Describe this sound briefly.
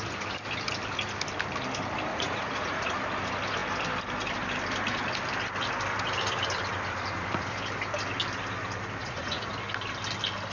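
Water trickling and dripping into a koi pond, with many small splashes over a steady low hum.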